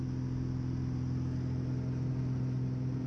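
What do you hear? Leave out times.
Aerobatic airplane's piston engine and propeller heard from inside the cockpit: a loud, steady drone at an unchanging pitch.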